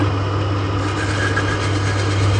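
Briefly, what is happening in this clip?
A 1970s Coronet woodworking lathe running while a hand-held gouge roughs down a spinning ash log, with continuous scraping and shaving noise over the machine's steady hum.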